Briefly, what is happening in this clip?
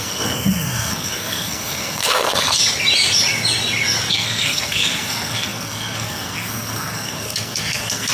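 Scattered rustles and clicks from live spiny lobsters being handled and tied to sticks with twine.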